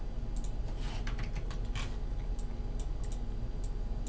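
Computer keyboard keys pressed in irregular, scattered clicks, over a steady low electrical hum.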